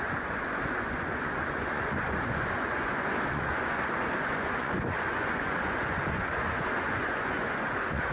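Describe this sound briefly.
Steady hiss of tropical-storm rain and wind, with gusts buffeting the microphone in a fluctuating low rumble.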